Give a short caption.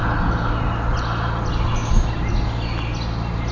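Small birds chirping in short repeated calls over a low steady rumble.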